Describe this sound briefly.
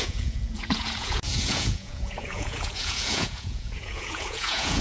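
Muddy water being bailed out of a shallow pool with a plastic bucket.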